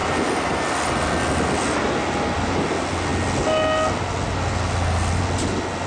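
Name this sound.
dump truck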